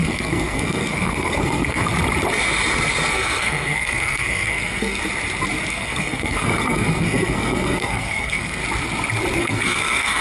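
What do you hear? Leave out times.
Scuba breathing heard underwater through a camera housing.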